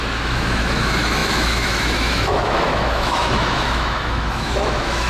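Radio-controlled cars running on an indoor track: a steady noise of motors and tyres, with a short knock about two and a half seconds in.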